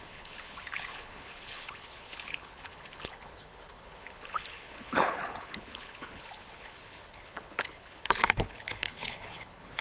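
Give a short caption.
Small splashes and sloshing of river water at the surface.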